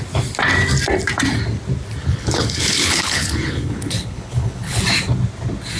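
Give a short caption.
Irregular rubbing and scraping strokes on a hard surface, with occasional sharper knocks.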